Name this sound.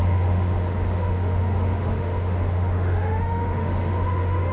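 engine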